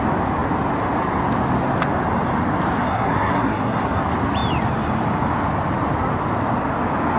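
Steady rumble of road traffic from a highway bridge, an even, unbroken background noise.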